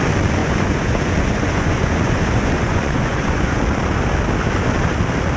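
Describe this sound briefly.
Steady rush of wind on the microphone of a camera mounted on the bonnet of a car driving along a gravel road, with a deep rumble of road and tyre noise beneath it. No engine note stands out.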